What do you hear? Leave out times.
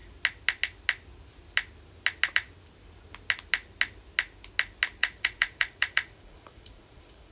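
Typing on a smartphone.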